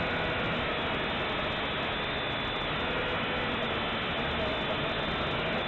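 JJRC H8 mini quadcopter's small electric motors and propellers whining steadily, heard close up through the drone's own onboard camera. The pitch drifts slightly down and back up as the throttle changes.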